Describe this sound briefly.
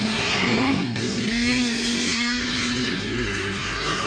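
Lifted mud truck's engine held at full throttle through the pit without lifting, running loud at high revs.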